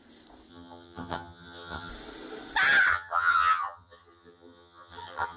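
A person screaming in fright: two loud, high shrieks about two and a half seconds in, after a low thump about a second in.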